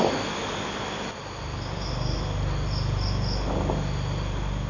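Crickets chirping in short high trills over a low steady hum that sets in about one and a half seconds in. A louder noise dies away in the first moment.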